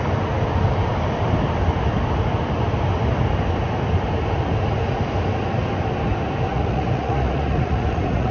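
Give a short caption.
E5 series Shinkansen train arriving along the platform and slowing down.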